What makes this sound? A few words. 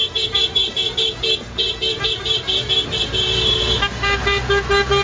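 car horn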